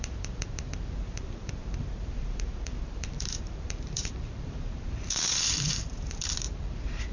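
Pixie crystals, tiny glass rhinestones, are shaken out of a small plastic bottle onto a plastic triangle tray. Scattered light clicks come first, then a louder rattling pour of many crystals about five and a half seconds in, and a short second pour just after.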